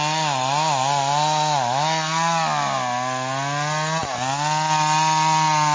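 Stihl chainsaw cutting teak, its engine running at high revs and dipping and recovering about once a second as the bar takes the load. A short knock comes about three and a half seconds in.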